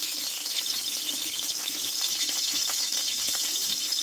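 Oil sizzling steadily in an aluminium kadai as bay leaves, dried red chillies and whole garam masala fry in it for a tempering (phoron), with small crackles throughout.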